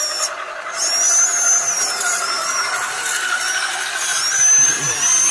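Electric motor and geartrain of an RC 4WD scale crawler whining under load, the pitch rising and falling with the throttle as it climbs a muddy bank, with a short let-off about half a second in.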